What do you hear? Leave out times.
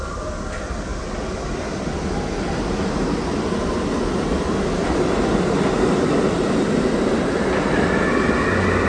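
Cinematic sound-design effects. A deep bass tone slides downward and settles into a sustained sub-bass drone.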